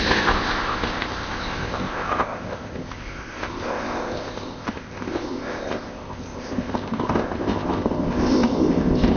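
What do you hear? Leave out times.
Cube Stereo Hybrid 140 TM electric mountain bike riding fast down a dirt trail: tyres rolling on loose dirt, wind rushing on the microphone, and frequent knocks and rattles from the bike over bumps and roots.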